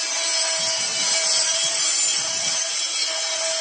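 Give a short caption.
A trowel handle knocking on a ceramic tile to bed it into the mortar, in quick runs of sharp taps.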